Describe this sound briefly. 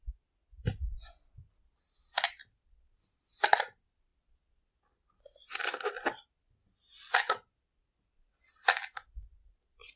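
Kinetic sand being sliced with a wooden knife.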